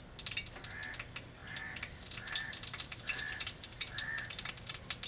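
Hot cooking oil in a kadhai crackling and spitting with many small, quick ticks as it heats. Five short high notes about a second apart sound through the middle.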